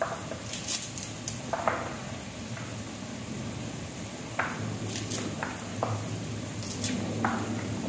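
Kitchen knife slicing sawi (mustard green) stems held in the hand: a series of short cuts at irregular intervals.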